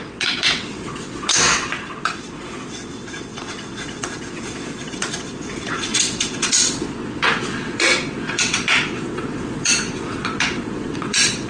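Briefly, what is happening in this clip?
Metal hand tools clinking and scraping on a Stihl MS462 chainsaw being taken apart, a long driver working at the muffler screws. Irregular sharp clicks and clatters come in scattered clusters.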